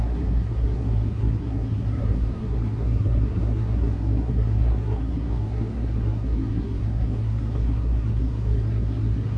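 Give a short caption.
Steady low rumble inside the car of the cable-pulled Pearson airport Terminal Link people-mover train running along its elevated guideway, with a faint hum of steady tones over it.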